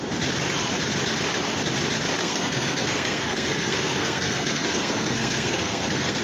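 CPTM 8500-series electric commuter train passing close at speed: a loud, steady rush of wheels on rail that jumps up sharply just after the start as the front cars reach the microphone.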